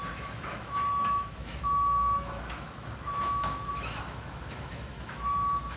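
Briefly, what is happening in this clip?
Forklift backup alarm beeping.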